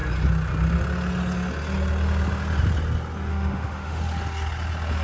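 Diesel engine of a Caterpillar compact track loader running steadily as the machine pushes dirt and debris with its bucket; the engine note steps up a little about a second in.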